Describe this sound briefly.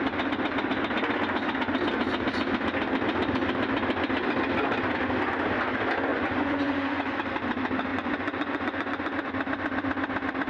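Hyundai 215L crawler excavator's diesel engine running steadily under load while the boom and bucket work a rock face.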